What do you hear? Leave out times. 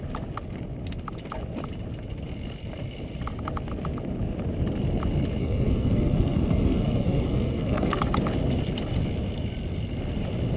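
Mountain bike riding over a rocky forest singletrack, heard from a GoPro on the moving bike or rider: a steady low rumble of wind on the microphone and tyres on the ground, with rattles and knocks as the bike goes over rocks.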